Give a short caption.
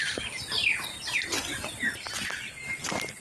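Small birds chirping with quick falling and arching calls.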